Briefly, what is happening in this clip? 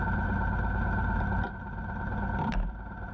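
Motorcycle engine running steadily at a low idle close by.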